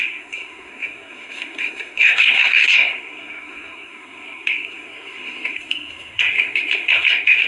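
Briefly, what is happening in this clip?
Knife scraping and clicking against a steel plate while cutting soft dhokla into pieces.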